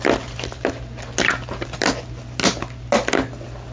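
Jiggly, glossy slime squished and worked in the hand, making a string of short wet clicks and pops, about two a second.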